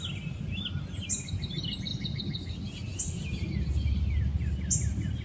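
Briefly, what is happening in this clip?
Songbirds chirping and trilling in the background over a low steady outdoor rumble, with scattered short scratchy ticks from buckskin lacing being tucked and pulled by hand.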